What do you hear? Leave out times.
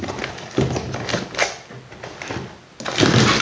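Hands rummaging through a cardboard box of bottled toiletries.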